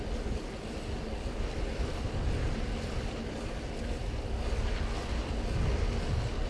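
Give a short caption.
Wind buffeting the microphone of a chest-mounted action camera on a moving bicycle, a steady low rumble with tyre noise on the asphalt path.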